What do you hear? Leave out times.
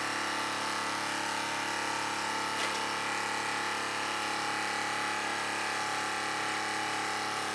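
Hydraulic press's pump motor running steadily with a low pulsing hum as the ram squeezes a sledgehammer. A few sharp cracks come as the wooden handle splits.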